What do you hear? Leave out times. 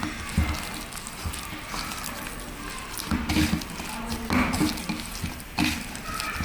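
A hand squishing and kneading soft, loose flour dough in a steel plate, with fingers scraping against the metal.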